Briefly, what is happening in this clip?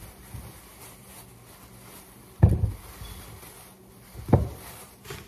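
Plastic produce bags and plastic-wrapped foam trays crinkling as they are handled, with irregular knocks as groceries are set down on the countertop.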